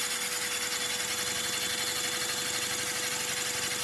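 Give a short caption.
Vacuum cleaner motor spinning up to a steady whine and powering a Lego two-cylinder overhead-valve vacuum engine.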